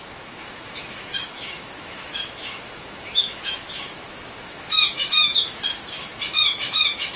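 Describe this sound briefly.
Finches calling: short, high chirps in scattered runs.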